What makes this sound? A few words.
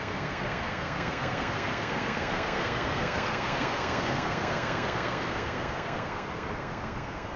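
stream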